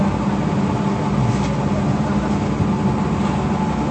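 Several grass chopper machines (forage choppers) running together, their engines droning steadily as they shred grass.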